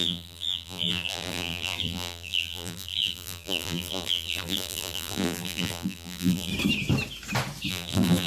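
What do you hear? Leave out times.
A brood of baby chicks peeping continuously, many high chirps overlapping.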